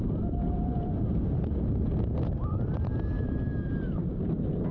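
Steel roller coaster train at speed from the front seat: a steady rush of wind over the microphone and rumble from the train. Riders let out two held screams on top, a lower one near the start and a longer, higher one in the middle.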